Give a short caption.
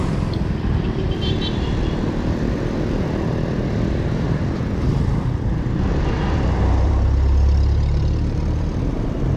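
Road traffic on a busy highway: cars and motorcycles passing close by.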